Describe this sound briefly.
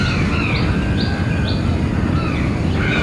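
A chorus of crows cawing continuously, many calls overlapping, over a steady low rumble of city sound.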